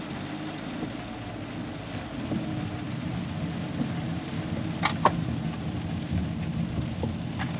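Inside a moving car in the rain: steady road and engine rumble with rain hitting the car, and a few sharp ticks about four and a half seconds in and near the end.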